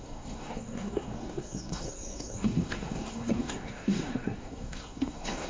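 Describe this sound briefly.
Close-up eating sounds of people eating pork curry and rice by hand: irregular soft wet clicks and smacks of chewing and lips.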